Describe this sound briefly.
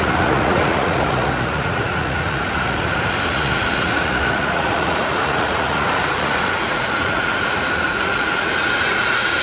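Boeing 787-9 Dreamliner's Rolls-Royce Trent 1000 turbofans running as the airliner rolls along the runway: a steady, loud jet rush with a high whine held throughout.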